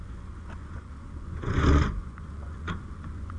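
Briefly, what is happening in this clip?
Fire apparatus diesel engine idling with a steady low rumble.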